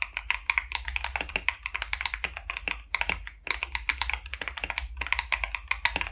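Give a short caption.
Fast continuous typing on a KBD67 Lite 65% mechanical keyboard fitted with Akko V3 Cream Blue tactile switches, heard both stock and lubed: a dense run of keystroke clacks.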